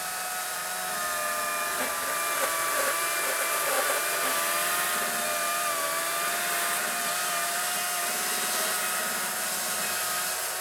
Chainsaw Stihl MSA 200 C
Cutting big piece of wood with the battery powered chainsaw from Stihl.
chainsaw, battery, battery-powered, electric, stihl, kettensaege, wood